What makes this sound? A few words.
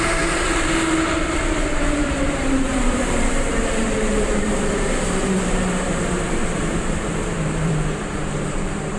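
metro train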